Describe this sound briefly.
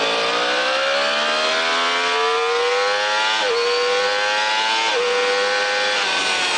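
Sport motorcycle engine revving hard, heard onboard over wind rush.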